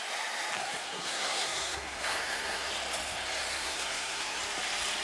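Storm wind blowing outdoors and across the camera microphone: a steady hiss, with a low rumble of wind on the mic that comes in about a second in and holds.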